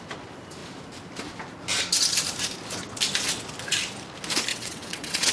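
Footsteps crunching and scraping through rubble and broken wood on a floor, starting about one and a half seconds in.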